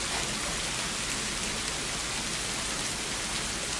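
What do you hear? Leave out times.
Steady rain falling, an even hiss with scattered drop ticks.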